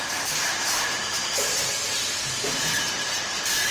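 Automatic shrink-wrapping packaging machine running: a loud, steady hiss with a thin, steady high whine over it.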